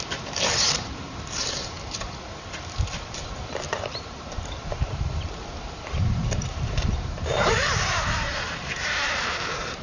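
Short zip-like scraping and rustling strokes of gear being handled on a car's roof rack: a few quick strokes, then a longer rustle near the end. Low wind rumble on the microphone underneath.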